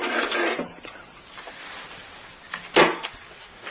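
Handling noise as a cordless drill is picked up: a rustle at first, then a single sharp knock about three seconds in, with a smaller click just after. The drill's motor is not run.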